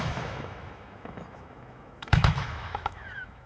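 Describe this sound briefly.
Italian aerial firework shells fired singly.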